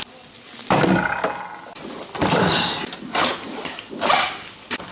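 Cardboard box being cut open with a box cutter and its flaps pulled open: a series of sudden scrapes and thuds about a second apart.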